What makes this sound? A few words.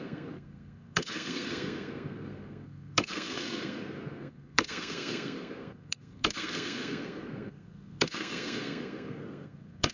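rifle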